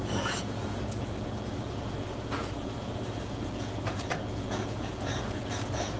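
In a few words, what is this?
knife cutting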